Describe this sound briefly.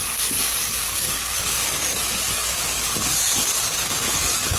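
Instant noodles boiling in an aluminium wok over a wood fire: a steady hiss and sizzle, with scattered light clicks.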